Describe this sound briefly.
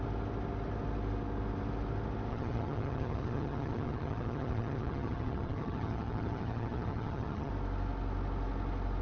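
Fortschritt ZT 300 tractor's four-cylinder diesel running steadily, heard close up from its front snow-plough blade.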